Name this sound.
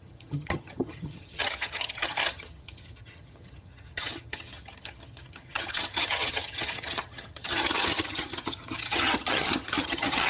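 plastic wrap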